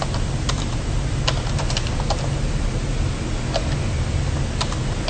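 Typing on a computer keyboard: irregular, separate keystrokes as a name is entered into a text field, over a steady low hum.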